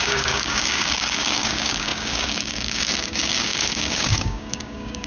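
Plastic Halloween treat bag crinkling and rustling as a child's hands rummage inside it. The crinkling stops about four seconds in with a soft thump.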